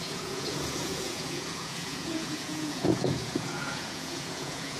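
Water running steadily into a tub of koi, with two brief knocks about three seconds in.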